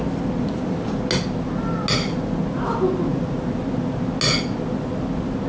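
Metal spoon clinking against a glass dish as seasoning is scooped onto a slice of green mango: three sharp clinks, the last, near four and a half seconds in, the loudest.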